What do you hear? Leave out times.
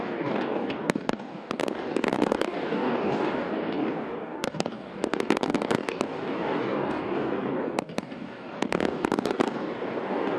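Aerial fireworks display.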